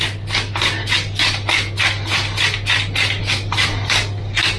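Wooden pepper mill grinding black peppercorns, a gritty rasp with each twist of the head, about four twists a second without a break.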